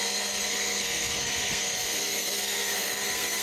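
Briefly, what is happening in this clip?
Pressure washer running, a steady motor-and-pump hum under the hiss of the water spray.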